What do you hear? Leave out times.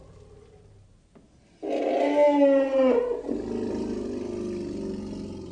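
Elephant calls.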